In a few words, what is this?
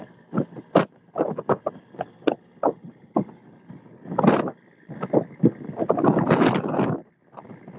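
boat hull splashing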